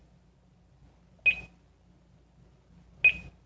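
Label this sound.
alarm panel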